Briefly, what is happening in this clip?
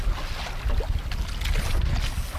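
Wind buffeting the microphone in a steady, uneven low rumble, with small waves lapping and splashing against the hull of a wooden outrigger fishing boat.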